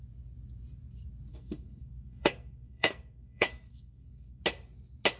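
Rubber mallet knocking on the butt of a new wooden handle to drive a Stanley half hatchet's head down onto it. Five sharp knocks come about half a second apart, with one longer pause, starting a little under halfway in, each with a short ring.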